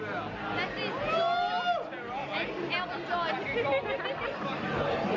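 Several people chattering loudly, their voices overlapping, with one voice rising and falling in a high slide about one and a half seconds in.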